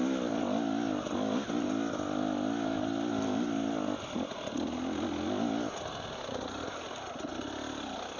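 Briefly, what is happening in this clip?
Enduro dirt bike engine revving up and down over and over as the throttle is worked on a rough, rocky climb.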